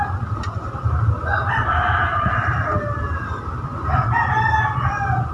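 Two drawn-out animal calls, each a little over a second long: one about one and a half seconds in and one near the end, over a low steady rumble.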